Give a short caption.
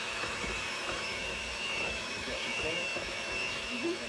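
Electric hand mixer running steadily, its beaters whirring through batter in a plastic tub, with a steady high motor whine.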